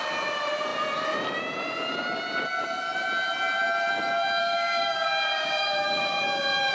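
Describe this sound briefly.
Several fire engine sirens wailing at once, each slowly rising and falling in pitch out of step with the others, over a low rumble of city traffic.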